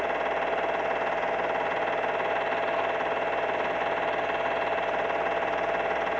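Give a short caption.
Steady, unchanging hum made of several held tones over a hiss, with no rise, fall or break.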